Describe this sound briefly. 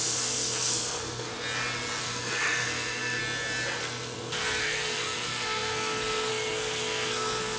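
Woodworking machinery on a wooden cable drum production line, running with a steady hum and broken by several short, loud bursts of machining noise.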